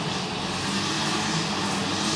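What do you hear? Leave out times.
Steady noise of city traffic, a constant wash of passing cars, picked up through a twin-dish parabolic sound mirror.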